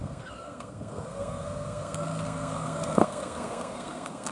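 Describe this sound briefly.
Toyota Ipsum backing a boat trailer down a ramp into shallow water, its engine running under a light load over wind and lapping water.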